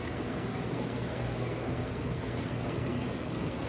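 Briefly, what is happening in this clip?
Hot tub with its jets running: water churning and bubbling over a steady low hum.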